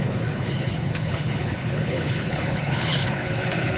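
Oil sizzling in a large wok as katlama pieces deep-fry, over a steady low rumble. A few sharp clicks stand out about a second in and again near the end.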